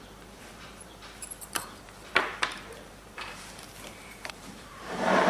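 Small clicks and taps from handling a key-fob circuit board and soldering iron, a few scattered through the middle, then a louder rustling rush near the end as the board is set down on a paper towel.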